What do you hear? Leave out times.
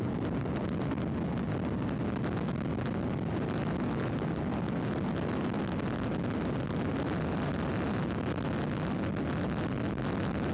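Hurricane simulator blowing wind through its tube.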